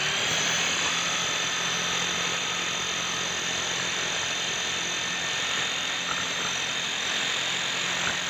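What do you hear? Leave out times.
Electric hand drill running under load as its bit bores into steel angle bar, a steady high motor whine.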